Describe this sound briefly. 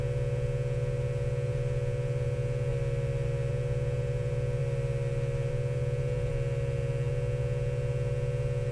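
Steady low electrical hum with a faint higher tone over it, unchanging throughout.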